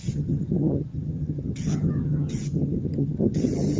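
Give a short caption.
Compressed-air spray gun hissing in several short bursts.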